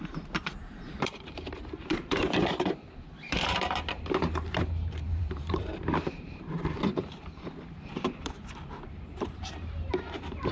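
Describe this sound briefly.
Plastic parts of a Dyson DC41 vacuum cleaner's ball housing being handled and taken apart with a screwdriver: irregular clicks, knocks and rattles of plastic, screws and tool.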